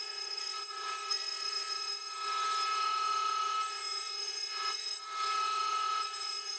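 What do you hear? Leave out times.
Table-mounted router running with a steady high whine while an MDF box is fed past the bit.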